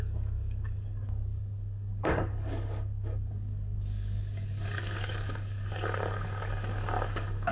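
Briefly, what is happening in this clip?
Handheld battery milk frother whirring as it whips milk in a glass mug, over a steady low hum, with a few sharp clinks of glass and spoon.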